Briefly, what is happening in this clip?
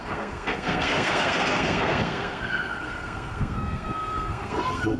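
Container freight train hauled by an EF210 electric locomotive rolling across a river bridge.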